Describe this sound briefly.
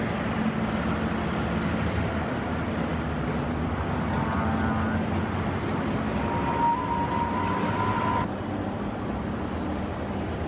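Engines of snow-removal machinery, a loader-mounted snowblower and dump trucks, running steadily with street traffic.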